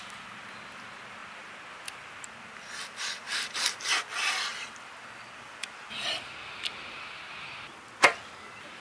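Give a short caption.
Knife cutting a raw fish fillet into strips on a wooden log chopping block: runs of quick scraping strokes through the flesh, with a few sharp single knocks of the blade on the wood in between.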